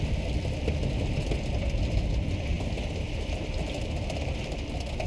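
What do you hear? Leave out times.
Steady noise of a pole-and-line tuna boat: the engine running under a dense hiss and patter of water from the deck sprayers raining onto the sea beside the hull, the spray used to excite the tuna.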